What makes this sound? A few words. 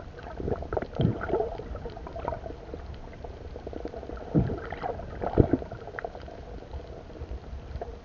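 water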